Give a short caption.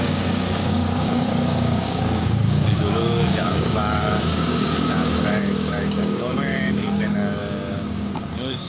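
Road traffic.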